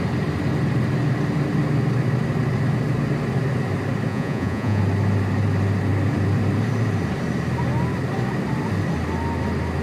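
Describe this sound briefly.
Steady car-cabin noise while driving on a slushy, snow-covered road: the engine's low rumble and the tyres on wet slush, with a thin steady whine running under it.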